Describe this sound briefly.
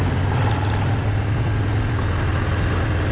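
Harley-Davidson Milwaukee-Eight V-twin motorcycle engine running steadily under way, its note rising and falling a little with the throttle.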